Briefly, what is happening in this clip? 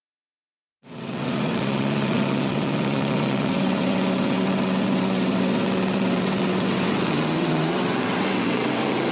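Twin-turbo LS V8 in a Toyota Hilux running on a chassis dyno: it holds steady revs.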